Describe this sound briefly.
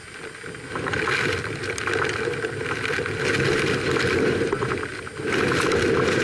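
Hurricane-force wind and driving rain.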